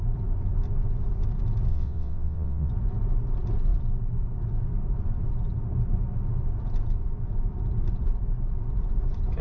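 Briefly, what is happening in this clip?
Steady low road rumble and tyre noise inside a Tesla's cabin while it cruises at a constant speed of about 35 mph.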